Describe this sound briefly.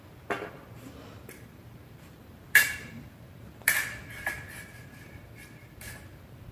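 Fencing practice: a string of short, sharp clinks and taps, some in quick pairs, each with a brief echo, from blades meeting and feet striking the hall floor.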